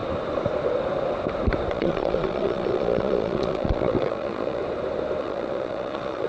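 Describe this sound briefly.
Water washing in a sea-cave pool, a steady wash of sound with scattered sharp clicks and knocks.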